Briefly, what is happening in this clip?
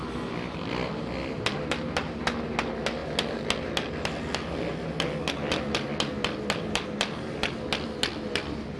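Motorcycle engines running at low speed in a slow group ride.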